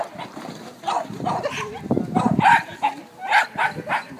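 A dog barking in short, excited barks, several times at uneven intervals, during an agility run.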